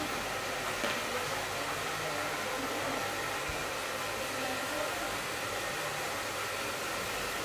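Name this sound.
hair dryer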